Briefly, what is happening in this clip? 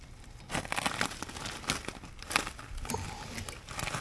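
Rustling and crinkling of a blue shop towel being rubbed and wiped over the excavator's track drive housing and plugs, with a few light taps.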